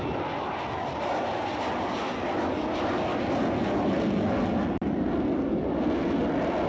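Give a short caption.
Avro Vulcan bomber's four Rolls-Royce Olympus turbojets at high power as it passes and climbs away.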